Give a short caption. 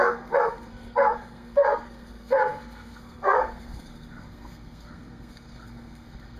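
Seven-week-old Chihuahua–miniature pinscher mix puppies yapping in play.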